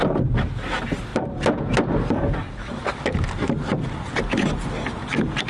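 Rubber mallet knocking on pine boards, then a one-handed bar clamp being squeezed tight with a run of clicks in the second half.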